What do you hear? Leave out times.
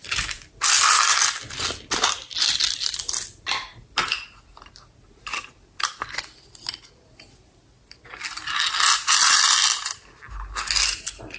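Small plastic cases handled over a tray of slime: sharp clicks and taps of lids and hard plastic, with three louder spells of rattling and scraping as glitter flakes are tapped out of a case onto the slime.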